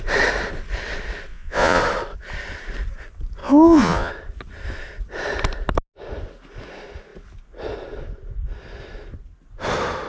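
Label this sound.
breathing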